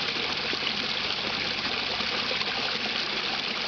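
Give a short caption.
Small creek waterfall.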